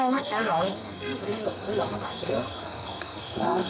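Indistinct chatter of diners' voices, over a steady high chirring of crickets.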